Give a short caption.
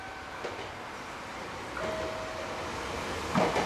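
Nagoya subway N3000 series electric train braking into the station, its Toyo IGBT-VVVF inverter whine falling in pitch as it slows, with wheel knocks over the rails and a steady high squeal while it comes to a stop.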